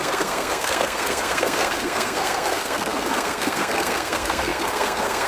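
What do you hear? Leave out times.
Irrigation water gushing and bubbling up around the lid of a pasture flood-irrigation valve, a steady rushing splash.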